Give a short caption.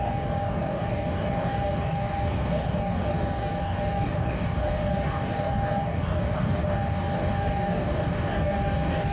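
KAI diesel locomotive and passenger coaches passing on the rails: a steady low engine and rolling rumble.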